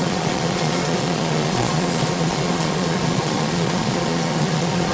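Steady cabin noise inside a Boeing 717-200 with its Rolls-Royce BR715 turbofans running: a rush of air with a steady hum underneath. A deeper low hum comes in near the end.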